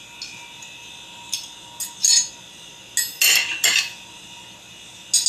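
Metal fork and knife being handled: a string of short clinks and taps at irregular intervals, the loudest cluster a little under three and a half seconds in.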